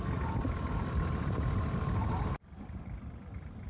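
Nissan Safari 4x4 engine idling steadily, with a few light knocks over it. The sound drops off suddenly about two and a half seconds in to a much quieter background.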